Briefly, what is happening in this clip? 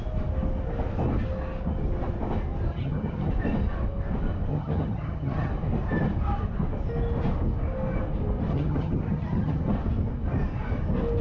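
Moving train heard from inside the passenger car: a steady rumble of the running train, with wheels clicking over the rail joints.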